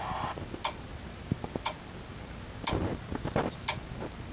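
A clock ticking quietly and evenly, about one tick a second.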